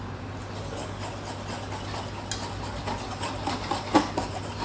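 Wire whisk stirring a thin chickpea-flour batter in a ceramic bowl: faint, irregular light ticks as the wires touch the bowl, coming more often in the second half.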